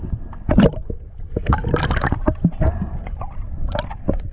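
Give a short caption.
Water sloshing and splashing.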